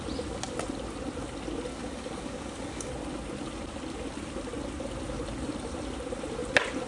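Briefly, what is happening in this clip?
Steady trickling, flowing water, with faint short high chirps now and then.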